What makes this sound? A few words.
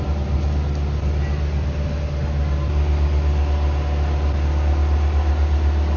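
boat engine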